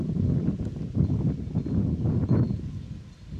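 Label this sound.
microphone noise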